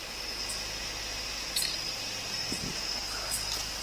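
Steady outdoor background noise with a low hum, a thin high steady tone and hiss, and a few faint rustles and ticks from movement near the microphone.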